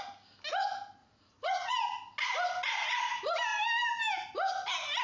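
A person barking in imitation of a dog while a young dog answers with barks and yips, the short calls overlapping and coming faster after the first couple of seconds. A longer wavering howl-like call comes near the middle.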